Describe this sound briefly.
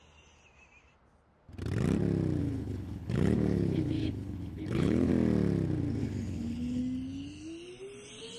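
A person's voice imitating a revving vehicle engine for a toy car.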